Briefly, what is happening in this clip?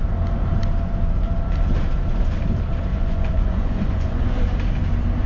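Inside an ADL Enviro400 double-decker bus under way.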